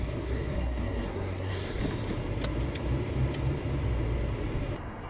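Steady low rumble of car and street traffic heard by a dash camera inside a slowly moving car, with a few faint clicks. About five seconds in it cuts to a quieter recording.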